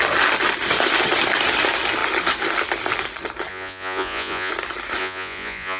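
Plastic-wrapped candies crinkling and clicking against each other as a hand rummages through a bucket of candy. The sound is busy at first, then thins out and fades away over the last couple of seconds.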